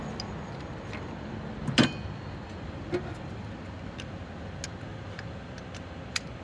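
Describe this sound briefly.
Scattered sharp metallic clicks and clinks, about seven spread unevenly, as tools and ignition parts are handled at a Toyota Camry engine during spark-plug removal. Under them runs a steady low hiss.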